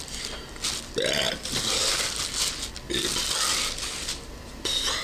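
A man burps loudly about a second in, with a smaller burp-like sound near the middle. Plastic bag crinkling around it as a shirt is pulled out of its packaging.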